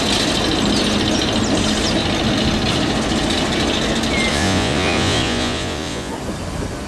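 A GWR 4500 Class steam tank engine and a Class 08 diesel shunter running coupled together: a steady engine drone with hissing, which eases down about six seconds in.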